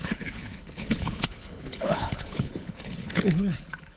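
A caver crawling through a tight rock crevice: his jacket and helmet scrape against the rock and loose stones knock and clatter in many short, irregular clicks.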